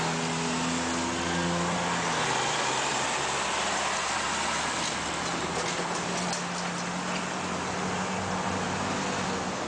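Cars running in nearby traffic: a steady wash of engine and road noise, with a low engine drone holding one pitch through the second half.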